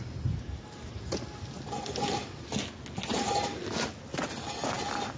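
Bark being stripped from a log by hand: a run of irregular, short scraping and cracking strokes, about two a second.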